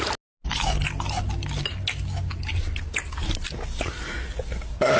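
Crinkling of a Doritos chip bag and crunching chips: a steady scatter of short, sharp crackles. A sudden loud burp comes near the end.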